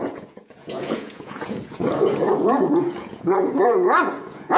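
Dogs barking in a string of short, pitch-wavering bouts with brief gaps between them, part of a dominance tussle between two male dogs.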